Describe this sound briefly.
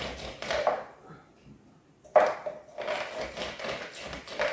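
Lime halves being twisted and pressed on a plastic hand citrus reamer, a wet grinding and squelching of fruit against the ridged cone, in four separate bouts with short pauses between.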